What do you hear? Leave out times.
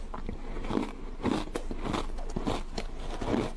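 A person biting into and chewing chunks of crumbly, frosty ice, close-miked. It is a dense run of crackling crunches.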